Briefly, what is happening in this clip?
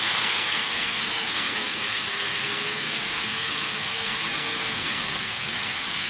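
N-gauge model trains running on a layout: a steady hiss with a faint hum that wavers slowly in pitch.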